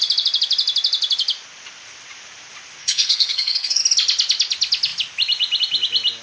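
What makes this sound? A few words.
bird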